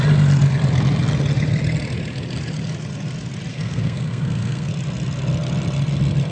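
Moki five-cylinder radial engines of large radio-controlled Wilga model planes running together with a steady propeller drone. The sound is loudest at the start as one plane runs past on its takeoff, fades as they climb away, and grows again near the end.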